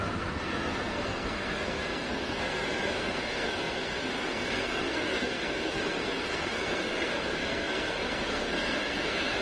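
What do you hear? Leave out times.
EP1M electric locomotive and its passenger coaches passing at speed close by, a steady loud rumble of wheels on rails that holds throughout.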